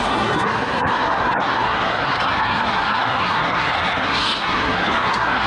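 Steady, loud noise of passing road traffic.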